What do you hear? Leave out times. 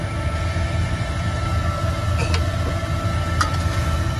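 A spatula stirring octopus pieces with onion and garlic in a nonstick pan, giving a few light knocks and scrapes over a steady low hum.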